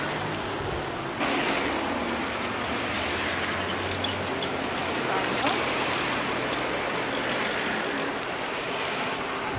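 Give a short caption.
A group of cyclists riding past on a paved path, with the riders talking and calling out over the noise of the bicycles.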